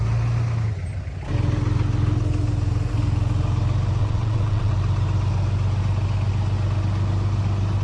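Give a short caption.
Heavy diesel engine of earthmoving machinery running under changing load.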